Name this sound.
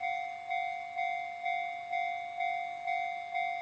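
level crossing alarm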